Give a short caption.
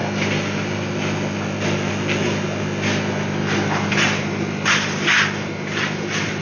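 A steady electric buzz from an aquarium air pump driving the tanks' sponge filters.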